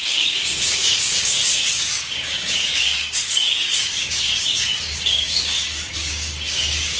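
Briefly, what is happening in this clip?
A flock of budgerigars chattering and chirping continuously in a dense, unbroken warble while they feed from a shared bowl.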